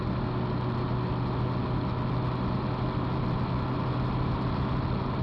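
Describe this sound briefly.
Suzuki Hayabusa's inline-four engine running at steady road speed, its note shifting down a few times as the revs change, over a dense rush of wind and wet-road noise.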